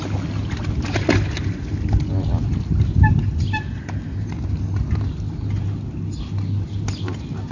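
Canada geese pecking bread from a hand, their bills snapping in many quick clicks, with two short goose calls about two and a half seconds in over a steady low hum.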